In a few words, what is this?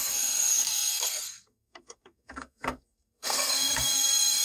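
electric screwdriver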